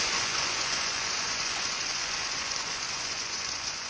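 Octopus and canned peeled tomatoes sizzling steadily in hot olive oil in a frying pan, the sizzle easing slightly.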